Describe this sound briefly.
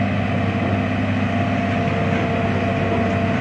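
Hitachi EX200-2 excavator's diesel engine running steadily with a continuous hum, working under load as the machine digs and swings its boom and bucket at a sand pile.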